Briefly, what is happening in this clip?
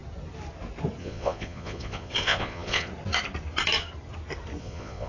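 Metal spoons scraping and clinking against plates of khichuri as two people eat. The clinks are sharp and separate.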